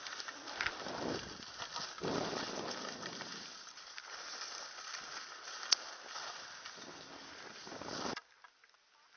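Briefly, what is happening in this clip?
Skis sliding and scraping over snow with wind rushing on the camera's microphone, swelling through the turns.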